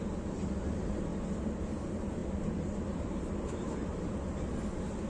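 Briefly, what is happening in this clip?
Steady engine and road noise heard inside the cabin of a Mercedes-Benz intercity coach cruising at highway speed, a constant low hum with no changes.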